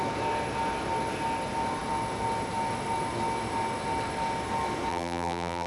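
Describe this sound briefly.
JR 211 series electric train standing at the platform, its on-board equipment giving a steady hum with two high, unchanging tones.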